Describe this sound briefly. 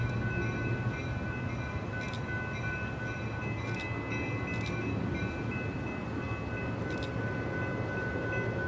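Diesel locomotive running as it moves slowly along the track.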